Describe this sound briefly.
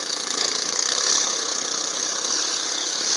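Engine of a Leshy 2x2 all-wheel-drive motorcycle running as it is ridden, its pitch rising and falling with the throttle.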